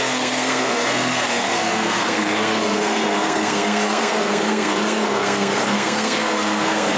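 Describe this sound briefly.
Light Pro Stock pulling tractor's turbocharged diesel engine running flat out under heavy load as it drags the weight-transfer sled, loud and steady.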